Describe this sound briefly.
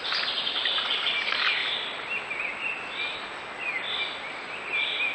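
Several woodland birds singing and calling over a steady faint hiss.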